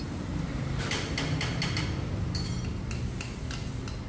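Irregular metallic clicks and taps from a small metal part and hand tool worked at the outlet of a scooter's aftermarket muffler, over a steady low hum.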